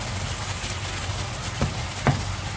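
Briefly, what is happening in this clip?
Pork loin slices sizzling steadily in their sauce in a nonstick frying pan, with scattered sharp clicks of a metal utensil against the pan as the meat is turned.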